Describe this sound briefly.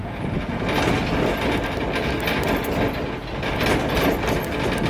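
Cable car cabin rumbling and rattling as it rolls out along the cable, with a steady clatter of small clicks and knocks.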